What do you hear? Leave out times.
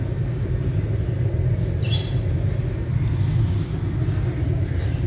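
Steady low background rumble.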